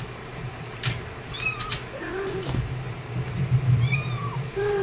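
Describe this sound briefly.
Four-week-old kittens mewing: about six short calls, some high squeaks and a couple of lower, falling mews, over a steady low hum.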